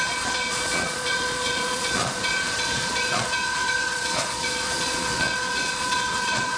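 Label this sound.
steam locomotive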